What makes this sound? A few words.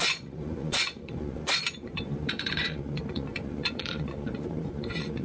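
hammer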